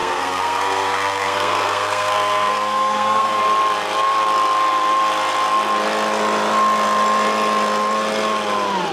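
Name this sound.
leaf blower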